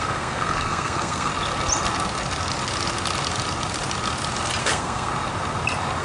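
Steady faint outdoor background hiss with no engine running, broken by a single sharp click about five seconds in and a couple of tiny high chirps.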